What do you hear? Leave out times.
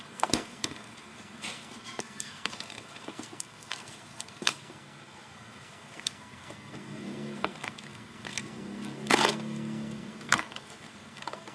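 Plastic Play-Doh tools and lidded cans clattering and knocking together as they are handled and tipped out onto a table, with packaging rustling.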